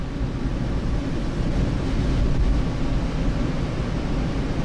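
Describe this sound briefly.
Steady loud rumbling noise, strongest in the low end, holding its level throughout.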